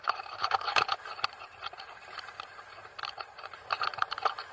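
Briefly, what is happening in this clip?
Scraping and rattling of a rider sliding down a snowy slope, picked up by a body-worn action camera, with many small clicks.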